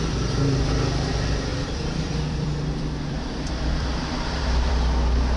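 Steady low rumble with a hiss over it, swelling somewhat in the second half: background noise of a traffic-like kind.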